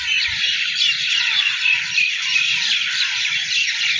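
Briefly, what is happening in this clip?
A dense chorus of many small birds chirping and chattering at once, steady and unbroken.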